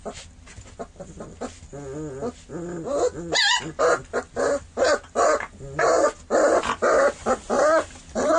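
Three-week-old puppy whimpering and crying over and over, with a high wavering yelp about three and a half seconds in, then short cries about two a second.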